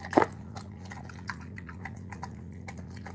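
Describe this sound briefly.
A dog eating wet canned dog food in gravy mixed with pasta from a bowl: a long run of small, irregular wet chewing and lapping clicks.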